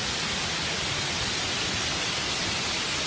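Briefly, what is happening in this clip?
Tarbela Dam spillway discharging floodwater in an emergency release: a loud, steady rush of water that does not let up.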